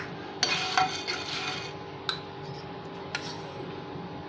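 Spoon stirring and scraping whole dried red chillies and black peppercorns as they dry-roast in a nonstick frying pan over low heat. A few short scrapes and clicks come in the first three and a half seconds, over a steady faint hum.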